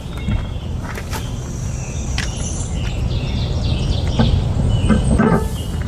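Steady low wind rumble with birds chirping now and then, and a few sharp clicks and knocks as hands work the hard-shell rooftop tent on the Bronco's roof, the loudest knock near the end.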